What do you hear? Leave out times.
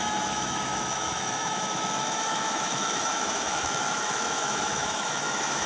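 Farm tractor engine running steadily as the tractor works through a flooded paddy field.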